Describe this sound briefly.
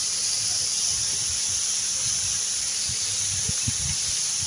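Waterfall water pouring down a rock face and splashing into a shallow pool.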